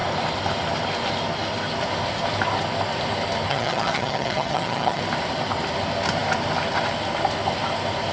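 A spoon stirring thick, simmering coconut milk and glutinous rice in a metal saucepan, with light clicks and scrapes against the pan now and then over a steady hiss from the gas burner and the simmering pot.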